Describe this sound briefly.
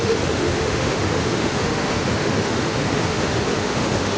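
Water of a rocky stream rushing and splashing over rocks and small cascades.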